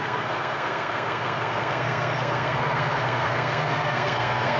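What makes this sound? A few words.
traffic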